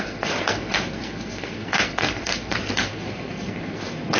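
Tarot cards being handled and drawn from the deck: a scattered series of short, light snaps and taps, in clusters about a second apart.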